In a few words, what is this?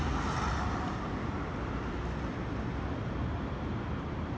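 traffic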